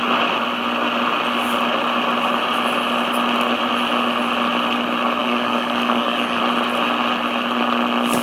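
Shortwave receiver's speaker hissing with static while it is tuned across the band with no station, a steady low tone under the hiss. The noise cuts off suddenly at the end as the band is switched.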